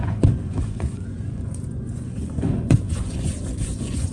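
Hands rolling soft bread dough into balls on a plastic-covered table. A sharp knock about half a second in and a fainter one near three seconds, over a low rustle.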